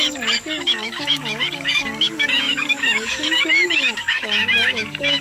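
Dense, overlapping calling of a flock of black-winged stilts and other shorebirds: many short, sharp yapping notes with no let-up, from a lure recording used to call migrating flocks down. Lower held and sliding tones run beneath.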